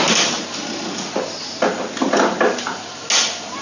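Freezer being opened and a soap-lolly mould put inside, out of sight: a faint rush at the start, a few soft knocks and rattles, and a sharp click shortly before the end.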